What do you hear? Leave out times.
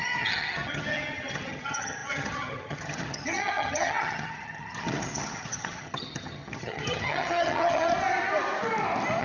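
A basketball bouncing and being dribbled on a hardwood gym floor during play, with voices calling out throughout.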